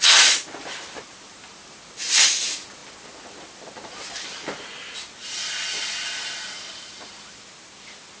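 Breath and air hissing as a vinyl inflatable pony is blown up by mouth: two short, loud, sharp breaths in the first three seconds, then a softer, longer rush of air from about five to seven seconds in.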